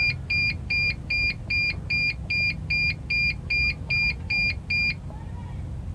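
The 2006 Dodge Sprinter's instrument-cluster chime beeping fourteen or so times, evenly at about two and a half beeps a second, as the ignition is switched on while the button is held during the service-indicator reset. The beeping stops about five seconds in.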